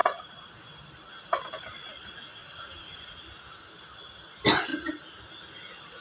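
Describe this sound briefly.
Steady high-pitched chirring of crickets, with five short sharp sounds as squares of bread are set into an aluminium frying pan of oil.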